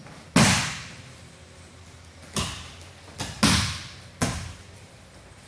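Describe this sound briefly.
Aikido breakfalls on a mat floor: a dozen or more sharp slaps and thuds of a body and hands hitting the mat, each echoing briefly in the hall.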